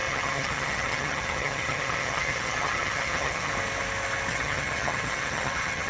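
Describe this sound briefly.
Steady running and bubbling of garden pond water under a faint steady hum, with a few small splashes now and then from German Shepherds wading in the shallows.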